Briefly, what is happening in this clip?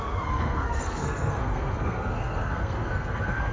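An emergency vehicle siren wailing, its pitch sweeping slowly up and down, over a steady low rumble.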